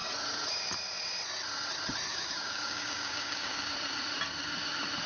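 Cordless drill spinning a stone cylinder hone inside a rusted cylinder bore of a small-block Chevy, a steady high whine with the stones grinding the rust off the wall. It drops out for a moment at the start, then runs on steadily.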